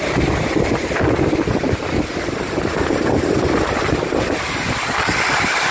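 Muddy floodwater of the Marpha Khola rushing over a mud-and-boulder deposit, under heavy wind buffeting the microphone in uneven gusts that are strongest in the middle.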